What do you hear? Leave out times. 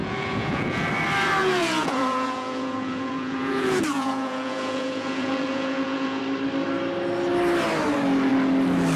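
Lamborghini Huracán GT3 EVO2 race cars' naturally aspirated V10 engines running hard past the track, the pitch dropping in quick downshift steps under braking several times and rising again as they accelerate away.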